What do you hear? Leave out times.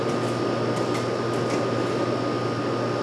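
Steady mechanical hum with a thin high whine, like a fan or air-conditioning unit running, with a few faint clicks and taps.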